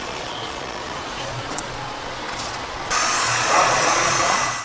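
Handheld electric heat gun blowing hot air onto vinyl wrap film, coming on again about three seconds in after a louder rushing swell, then cut off abruptly near the end.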